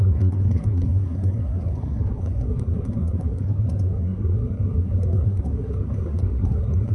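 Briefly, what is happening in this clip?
Limited express Azusa electric train running at speed, heard inside the passenger car.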